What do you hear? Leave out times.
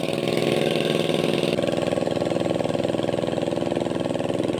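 Two-wheel hand tractor engine running steadily.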